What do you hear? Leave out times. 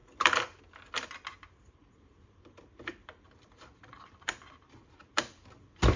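Scattered sharp plastic-and-metal clicks and clacks from hands working at the memory slots of an open desktop PC: DIMM slot latches being snapped and a DDR4 RAM stick being handled and pulled out. About six louder clicks.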